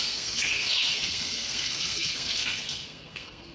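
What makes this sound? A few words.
water tap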